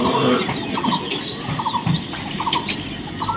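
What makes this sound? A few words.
parrot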